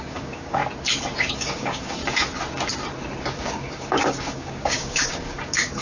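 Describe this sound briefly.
Close-miked eating sounds: chewing and mouth smacking on spicy braised chicken, with sharp clicks of chopsticks against a metal tray scattered throughout.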